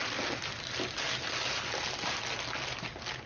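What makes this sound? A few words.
plastic mailer bag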